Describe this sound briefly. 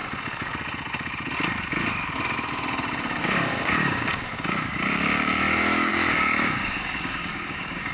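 Kawasaki KX250F single-cylinder four-stroke dirt bike engine revving up and down repeatedly while riding a rough trail, with frequent clattering and knocking as the bike bounces over the ground.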